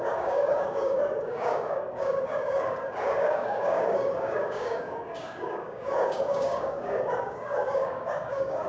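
Many kennel dogs barking and yipping at once, with voices overlapping in a continuous din and no break.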